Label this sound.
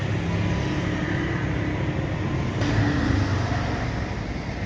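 jet engine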